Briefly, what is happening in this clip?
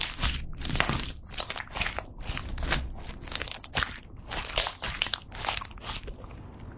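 Thick slime loaded with small crunchy bits being kneaded, poked and stretched by hand, giving sharp clicking pops and crackles.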